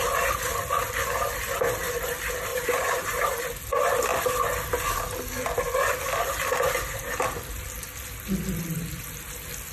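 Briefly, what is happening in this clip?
A wooden spatula stirring and scraping through liquid bubbling in a metal pot, with a steady sizzle. Irregular sharp knocks come where the spatula hits the pot's side and bottom.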